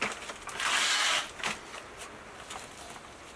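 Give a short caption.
Aluminium foil crinkling and rustling in irregular bursts as it is folded by hand around a clay-packed fish.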